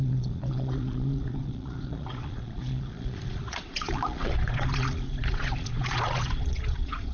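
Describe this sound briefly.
Kayak paddle strokes.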